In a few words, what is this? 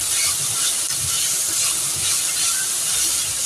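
stir-frying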